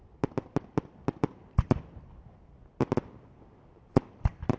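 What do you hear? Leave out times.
Aerial firework shells bursting during a pyrotechnic display.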